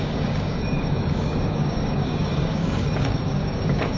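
A paper instruction leaflet being handled, with a few soft rustles and light ticks, over a steady low background rumble.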